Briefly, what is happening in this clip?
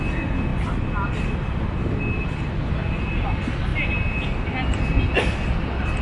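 Outdoor city ambience: a steady low rumble of road traffic with faint voices, and a thin, high steady tone that comes and goes through the first part.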